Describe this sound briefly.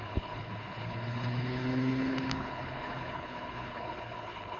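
2004 Acura TL with an RV6 aftermarket exhaust driving past: the V6 engine and exhaust note swell as the car goes by and fade as it pulls away.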